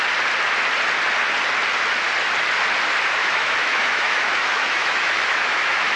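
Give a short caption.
A large studio audience giving a standing ovation: long, steady, loud applause that does not let up.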